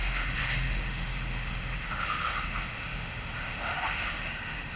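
Heavy road-train truck's diesel engine running with a low, steady hum that fades gradually, mixed with irregular hissing and rattling noise.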